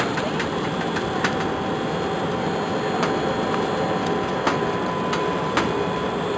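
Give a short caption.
Snack-cutting machine for Mad Angles-shaped snacks running.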